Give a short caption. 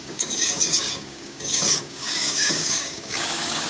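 Metal spatula stirring and scraping thinned soya chunk gravy around a kadai, with wet sloshing and irregular strokes against the pan.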